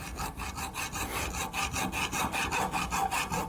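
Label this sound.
hacksaw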